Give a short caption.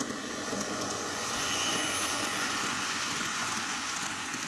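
N-gauge model trains running on sectional track: a steady rattle of fine clicks from wheels on the rails.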